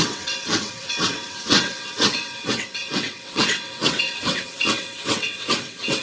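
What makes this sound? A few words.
steam locomotive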